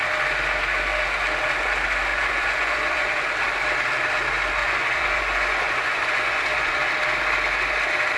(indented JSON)
{
  "title": "Speedwellstraat, Rotterdam, Netherlands - Underwater recording",
  "date": "2022-03-07 16:00:00",
  "description": "Recording made using 2 hydrophones and 2 geofons attached to the handrail",
  "latitude": "51.90",
  "longitude": "4.44",
  "timezone": "Europe/Amsterdam"
}